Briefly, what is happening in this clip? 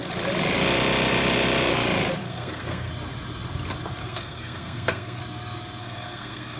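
Industrial sewing machine stitching a pocket facing onto a pocket lining in two short runs, each speeding up and slowing down. After the runs stop there are a few sharp clicks.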